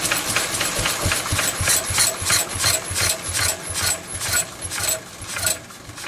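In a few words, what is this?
stationary engine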